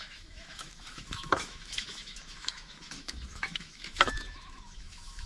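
Dry branches knocking against each other and the stone hearth as firewood is laid in: a sharp knock about one and a half seconds in and a louder one a little past four seconds, with light clatter between.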